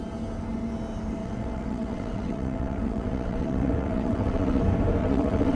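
A low, steady drone with a few held tones over a rumbling bed, slowly growing louder.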